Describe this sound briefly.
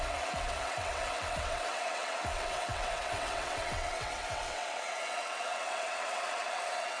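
Xiaomi Mijia Mi Ionic hair dryer (CMJ01LX3) running steadily, a rush of blown air with a steady motor whine. It is set to its alternating hot-and-cold air mode.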